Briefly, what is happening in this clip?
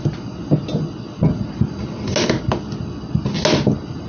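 Kitchen knife cutting raw potatoes in half on a cutting board, the blade knocking sharply on the board a few times.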